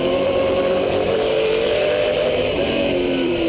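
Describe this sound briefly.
Southeast Super Truck race truck's engine at racing speed, heard from inside the cab: the revs rise down the straights and drop off into the turns, several times over.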